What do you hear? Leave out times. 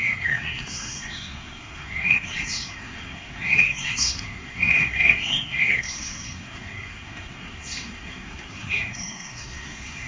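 Eurasian blackbird singing.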